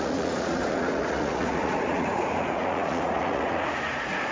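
Jet engines of a low formation of Su-25 ground-attack aircraft passing overhead: a loud, steady rumble.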